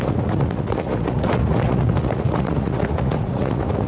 Muhlenberg College Hillel, West Chew Street, Allentown, PA, USA - Flag
Flag waving in the wind
5 December, ~08:00